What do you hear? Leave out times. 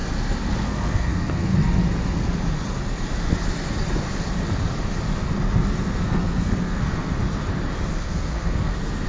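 A car being driven: a steady, low rumble of engine and road noise.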